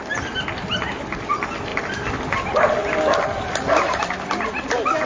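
Runners' footsteps slapping on a tarmac road, with a scatter of short, high animal calls that grow more frequent from about halfway through.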